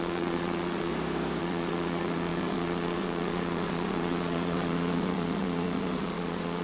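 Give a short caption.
Norwood LumberPro HD36 portable bandsaw mill running as its band blade saws through a white pine cant, the air-cooled gas engine steady under load.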